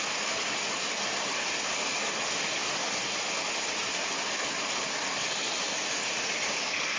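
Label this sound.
rain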